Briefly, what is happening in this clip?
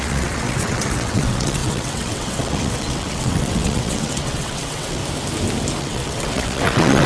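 Thunderstorm.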